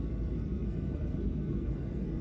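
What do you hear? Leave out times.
Steady low rumble of an airliner's engines and airflow heard from inside the cabin.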